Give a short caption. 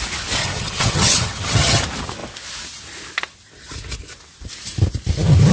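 Tent door zipper being pulled and the nylon tent fabric rustling as the tent doors are shut.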